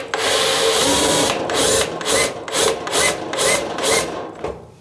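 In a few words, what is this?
cordless drill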